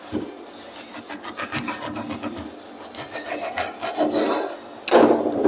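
Serrated knife scraping and sawing through orange peel in quick repeated strokes, with a sharp loud knock about five seconds in, followed by louder rubbing.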